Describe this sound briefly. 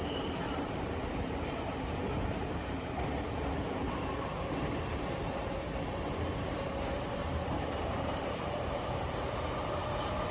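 Tokyo Metro 05 series subway train running through the tunnel, heard from inside the car.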